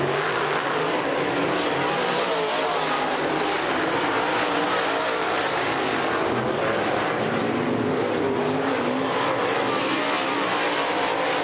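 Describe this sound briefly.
A field of UMP dirt modified race cars' V8 engines running hard around a dirt oval, loud and steady, their pitch rising and falling as the cars accelerate, lift and pass.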